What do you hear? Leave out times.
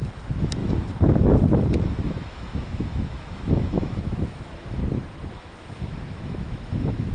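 Wind buffeting the microphone in uneven gusts, a low rumbling rush that swells and fades several times.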